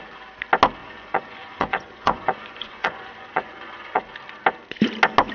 Corfu, Greece - Οur trip to Vidos Island
Recording of a piece made with a hydrophone in an old aqueduct by: Kostas, Mihalis, Eleni, Konstantina and Alex. 26/7/2022